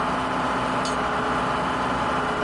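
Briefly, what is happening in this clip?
Truck-mounted crane's engine running steadily as it hoists a load on its hook.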